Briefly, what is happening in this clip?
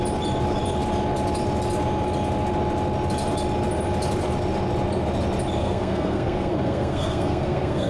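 Scania K230UB double-decker bus, with its 9.3-litre five-cylinder diesel, heard from inside the upper deck while on the move: a steady engine drone with road noise.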